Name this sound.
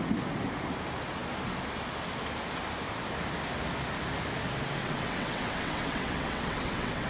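rain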